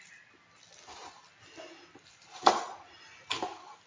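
Cooked rice being stirred with a rice paddle in a rice cooker's metal inner pot: soft squishing and scraping, with two sharp knocks near the end, the first the louder.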